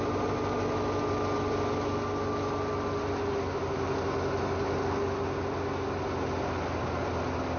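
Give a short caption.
Tractor-driven wheat thresher running steadily while wheat is fed in: a loud, continuous mechanical drone with a constant low hum.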